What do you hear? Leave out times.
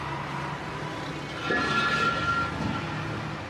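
Steady background noise of a busy street.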